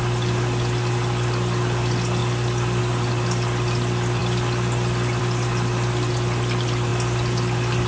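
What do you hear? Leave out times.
Aquarium filter running: a steady trickle of water with an even low hum from the pump motor underneath.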